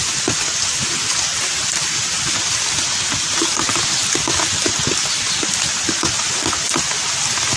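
Wood campfire crackling: irregular sharp pops and snaps, the loudest a little after six seconds in, over a faint steady hiss.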